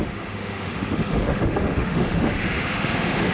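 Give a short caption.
Steady motor-vehicle engine noise with some rumble, and a run of short high beeps late on.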